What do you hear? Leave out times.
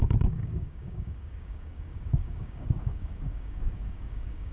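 A paintball marker firing.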